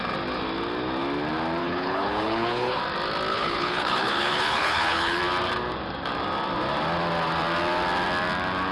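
Vintage Lambretta and Vespa scooters' small two-stroke engines revving and pulling away one after another as they pass close by. The engine pitch rises again and again as each new scooter accelerates.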